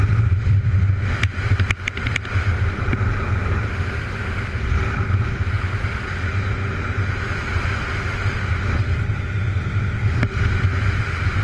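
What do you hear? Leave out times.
ATV engine running steadily under way on a dirt trail, heard from the rider's helmet camera with a steady rush of wind and trail noise.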